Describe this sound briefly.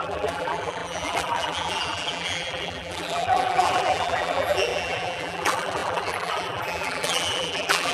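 Badminton shuttlecock being struck by rackets during a doubles rally, sharp knocks at irregular intervals, with players' footfalls and chatter echoing in a large hall.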